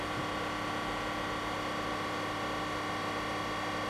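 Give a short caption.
Home-made 3D-printed impeller fume extractor, driven by an RS-540 electric motor, running with a steady whine.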